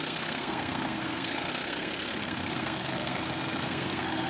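Riding lawn mower engines idling steadily.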